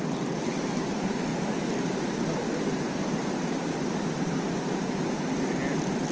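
Steady rushing of water pouring through a concrete spillway.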